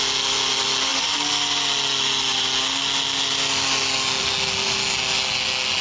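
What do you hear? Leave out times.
Electric angle grinder with an abrasive disc running continuously, sanding carved jackfruit-root wood, with a steady grinding hiss. The motor's pitch sags and recovers a few times as the disc is pressed into the wood.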